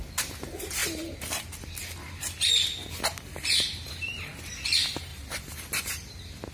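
A bird calling: a few short, high chirps about a second apart in the middle, with one brief gliding note among them.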